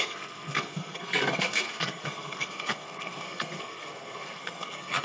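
Electric hand mixer running, its beaters shredding cooked chicken breast in a plastic bowl. Irregular clatter and knocks from the beaters striking the bowl, loudest at the start and about one and a half seconds in.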